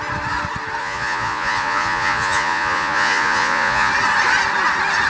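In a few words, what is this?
goose flock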